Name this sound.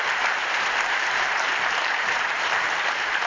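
applause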